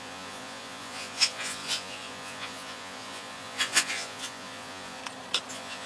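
A few sharp small clicks and clinks of parts being handled at a workbench: a metal shielded can and small components knocking while a probe is taken apart. Under them runs a faint steady hum.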